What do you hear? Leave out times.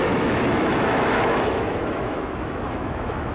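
An Airbus A320-family airliner's jet engines at takeoff power during the takeoff roll.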